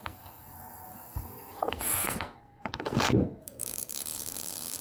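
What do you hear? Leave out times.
Homemade flyback-transformer high-voltage supply buzzing as it drives a purple glow discharge in an evacuated glass jar.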